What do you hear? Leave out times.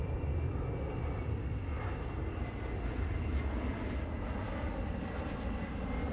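C-17 Globemaster III's four Pratt & Whitney F117 turbofan engines on a low pass.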